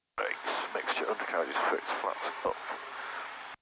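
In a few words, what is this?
speech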